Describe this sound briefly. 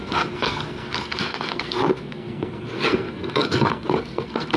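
Packing tape being torn and peeled off a cardboard shipping box, with irregular scratching, clicks and crinkling of cardboard as the box is handled and its flaps are pulled open.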